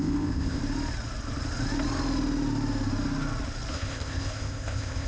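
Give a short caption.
Onboard sound of a BMW R1100GS riding at low speed, its 1085 cc boxer twin running steadily, with the engine note dipping and picking up again several times.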